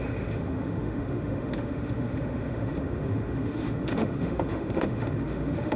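A few small, sharp clicks of a metal nut and threaded rod being handled and started by hand against a plastic grille and badge bracket, over a steady low rumble.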